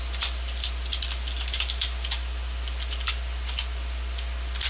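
Computer keyboard being typed on: scattered single keystrokes, with one louder key press near the end, over a steady low hum.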